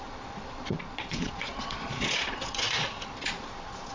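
Small clicks and taps from opening and handling a plastic tub of spreadable margarine, with one sharp knock about a second in and a brief rustle a little after two seconds.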